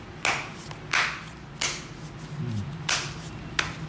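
Deck of playing cards being cut back and forth between the hands in a false shuffle. The packets slap together sharply five times, about two-thirds of a second apart, with one longer pause in the middle.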